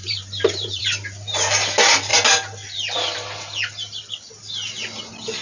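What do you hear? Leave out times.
Chickens.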